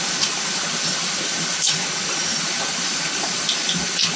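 Steady rush of flowing water, with a few short sharp clicks over it, the loudest about two seconds in and a small cluster near the end.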